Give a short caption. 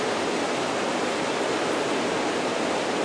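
A steady, even rushing noise with no breaks or changes.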